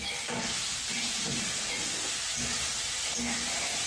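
Food frying in a pan on a gas stove, a steady sizzle that gets louder a little under half a second in.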